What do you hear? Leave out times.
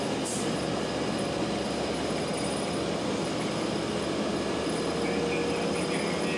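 Inside a 2002 Blue Bird CS transit bus on the move: its Cummins ISC diesel engine and Allison B400R automatic transmission drone steadily under road and tyre noise, with a few brief rattles.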